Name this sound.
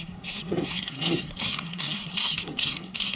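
fly line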